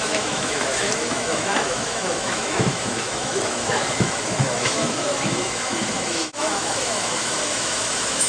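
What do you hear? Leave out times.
Indistinct voices talking over a steady hiss, with three brief dropouts in the sound.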